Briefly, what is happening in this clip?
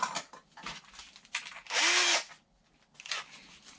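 Hand work on a wooden panel: irregular rubbing and scraping with many small knocks and clicks of tools and parts, and a few short louder bursts.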